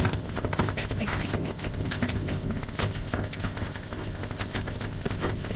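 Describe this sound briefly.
Steady rain, with many individual drops ticking, over a continuous low rumble.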